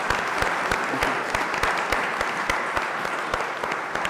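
A congregation applauding: many people clapping steadily, easing off slightly near the end.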